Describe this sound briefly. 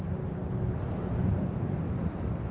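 Strong wind buffeting the microphone: a continuous low, rumbling rush that swells and eases in gusts.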